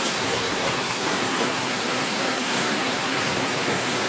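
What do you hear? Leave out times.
Rocky forest stream running over boulders.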